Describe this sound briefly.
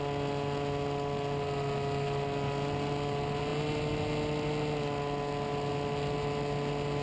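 Skywalker FPV plane's electric motor and propeller droning in flight, heard from the onboard camera.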